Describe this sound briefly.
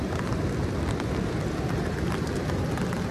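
Rain crackling on an umbrella: many scattered sharp ticks of drops hitting the fabric, over a steady low rush of noise.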